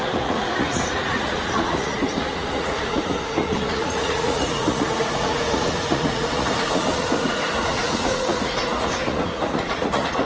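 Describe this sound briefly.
A 15-car JR East E231/E233-series electric commuter train pulling out and passing close by, its wheels clattering over the rail joints and growing louder as it gathers speed.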